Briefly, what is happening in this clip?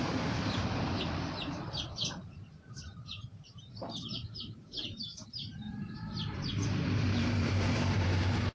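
Small birds chirping in short, repeated calls.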